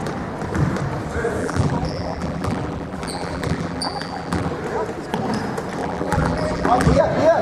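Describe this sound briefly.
Basketball bouncing and players' feet on a hardwood gym floor during a game, with voices shouting and calling out, all echoing in a large hall.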